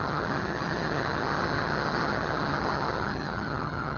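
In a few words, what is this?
wind noise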